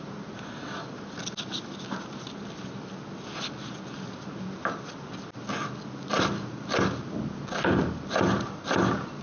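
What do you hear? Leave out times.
Chef's knife slicing a stack of spring roll wrappers into thin strips on a wooden cutting board.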